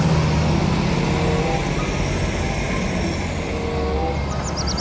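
Large diesel engine of a Liebherr 974 crawler excavator running steadily, a low drone under a wash of mechanical noise.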